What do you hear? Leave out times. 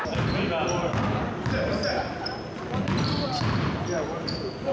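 Basketball game on a hardwood gym floor: the ball bouncing, short sneaker squeaks, and players shouting, echoing in the large hall.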